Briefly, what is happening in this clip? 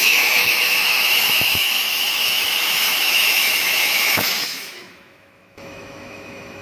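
Fiber laser cutting head cutting thick metal plate: a loud, steady hiss of the assist-gas jet and the cut, with a few sharp clicks.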